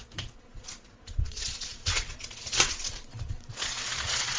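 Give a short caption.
Foil wrappers of 2014 Topps Chrome Mini football card packs being torn open and crinkled by hand, in repeated short bursts.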